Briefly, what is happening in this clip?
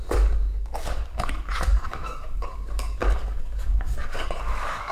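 Hands handling a cardboard coin presentation box.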